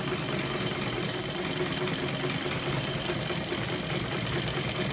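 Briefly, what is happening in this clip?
A small electric motor driving a homemade magnet-coupled crankshaft rig with heavy spinning flywheel discs, running with a steady mechanical whir and fast ticking.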